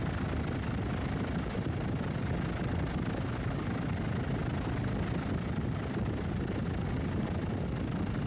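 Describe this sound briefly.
Steady drone of a helicopter's engine and rotor heard from inside the cabin, a low rumble under an even hiss.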